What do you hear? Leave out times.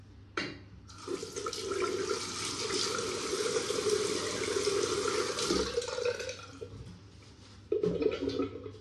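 Water running from a tap into a bathroom sink.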